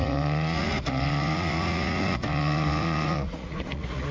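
Exhaust of a tuned Škoda Octavia vRS 245's turbocharged 2.0-litre EA888 four-cylinder, through a Milltek downpipe, an OEM Golf R midpipe and a Remus axle-back, under hard acceleration. The pitch rises and drops sharply twice at quick dual-clutch upshifts, with a short crack at each shift. About three and a half seconds in it drops a step with a couple of sharp cracks, then runs steadier.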